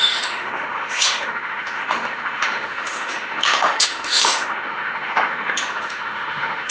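Metal spoons scraping and tapping against plastic tubs of ice cream fresh from the freezer, with a scatter of sharp clicks, the loudest a little past the middle, and faint eating sounds.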